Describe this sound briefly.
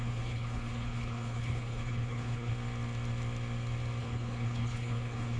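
2005 Mercury 25 hp two-cylinder two-stroke outboard motor running steadily at high throttle, pushing the boat on plane.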